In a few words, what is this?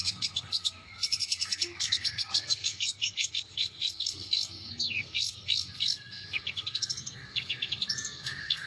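shrike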